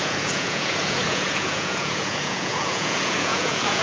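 Small waves lapping and washing onto a pebbly beach, a steady even wash of surf.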